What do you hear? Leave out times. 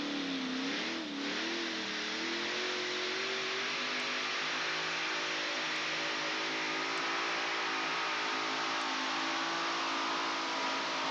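Multi-engine unlimited modified pulling tractor.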